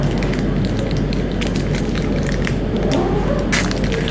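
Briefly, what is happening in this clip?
Crinkling and tearing of a Magic.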